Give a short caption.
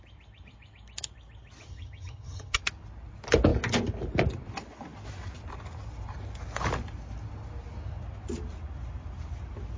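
Scattered clicks and knocks from hand tools and parts being handled at an air-conditioner's open electrical panel, with two short clusters of louder knocks, over a steady low hum.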